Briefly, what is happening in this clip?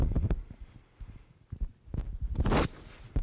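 Loud, irregular thumps and short noisy bursts picked up by a handheld microphone as it is handled and knocked about.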